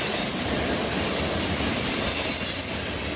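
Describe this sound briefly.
Freight train cars rolling past on a curve: a steady rumble and clatter of steel wheels on the rails, with short high-pitched wheel-flange squeals coming and going.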